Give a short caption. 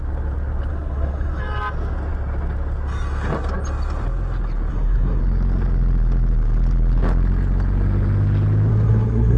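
Heavy truck driving, heard from inside the cab: a loud steady engine drone with road noise and a few knocks.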